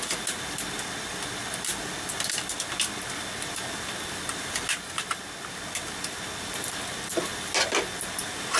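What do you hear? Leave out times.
Plastic housing parts of a metal detector being handled and snapped together, a string of irregular sharp clicks and taps as the flanged catches are fitted into each other.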